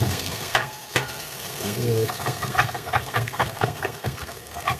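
Eggplant patties sizzling in oil in a stainless steel frying pan. A metal spatula scrapes and knocks against the pan as it is pushed under the patties to flip them, and the patties are sticking a little to the steel.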